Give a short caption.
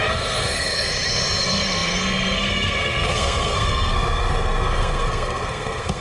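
A horse galloping, its hooves pounding steadily.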